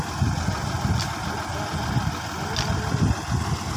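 Tractor's diesel engine idling steadily with a low, uneven rumble.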